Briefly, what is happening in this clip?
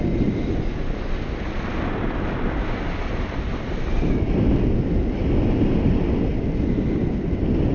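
Wind buffeting a handheld action camera's microphone in paraglider flight: a steady, deep rush of airflow noise with no breaks.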